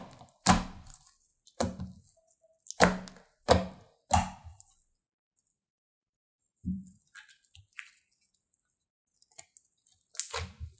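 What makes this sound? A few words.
slime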